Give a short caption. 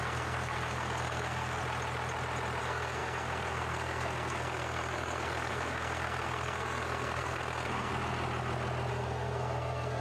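Cummins diesel engine of a Dodge Ram pickup idling steadily, with the even low clatter of a diesel at rest.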